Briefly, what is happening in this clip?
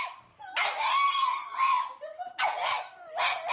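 A pug vocalising in four or five bursts of high, wavering calls, some drawn out and some short and yelping, with brief pauses between them.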